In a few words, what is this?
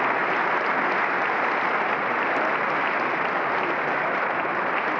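applause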